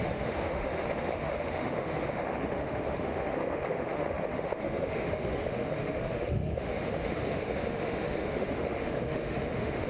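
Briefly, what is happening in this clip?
Steady rush of air and airframe noise from a Skywalker 1900 RC plane in flight, picked up by its onboard GoPro camera.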